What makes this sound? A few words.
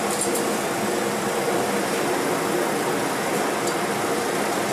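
spray gun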